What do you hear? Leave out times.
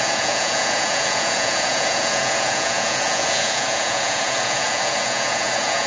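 Metro DataVac electric duster running steadily, a constant rush of hot air with a steady motor whine, blasting resin build-up out through a vaporizer's cooling chamber.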